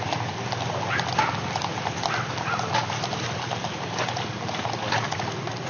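Horses' hooves clip-clopping on a paved street: many irregular, overlapping strikes from a mounted column, over a steady low hum.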